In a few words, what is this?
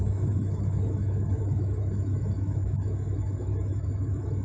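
airplane engine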